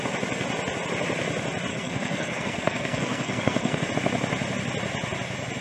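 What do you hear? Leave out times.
RAF Chinook tandem-rotor helicopter hovering with underslung loads: a steady, rapid rotor chop over engine noise, with a thin high whine.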